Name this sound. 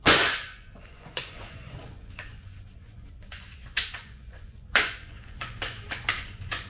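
air rifle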